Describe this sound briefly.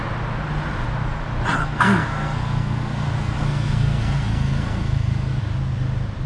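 Road traffic: a car passing.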